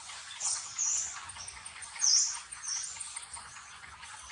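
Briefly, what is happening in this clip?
Birds chirping faintly.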